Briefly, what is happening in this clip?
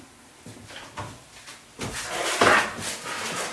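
Kitchen oven door being opened and a baking tray handled at it: a few light clicks.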